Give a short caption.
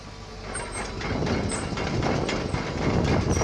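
Komatsu PC128US-2 excavator's diesel engine running while the machine travels on its tracks over concrete, with rattling track clanks and short high squeaks.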